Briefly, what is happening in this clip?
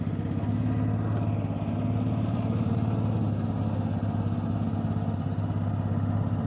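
Small pull-start engine of a wooden fishing boat running steadily at an even speed, with a fast, even firing beat.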